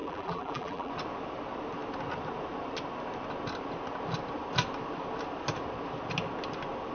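Scattered light clicks and taps of hands handling wires and a wire connector at a wall switch box, over a steady hiss of room noise.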